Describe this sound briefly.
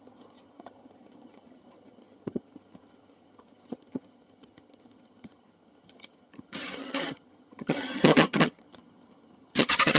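A few faint knocks of wood pieces set down on a bench.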